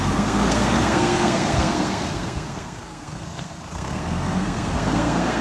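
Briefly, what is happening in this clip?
JCB 3CX backhoe loader's diesel engine running hard as the front loader works, its pitch rising and falling with the load, with three short lulls.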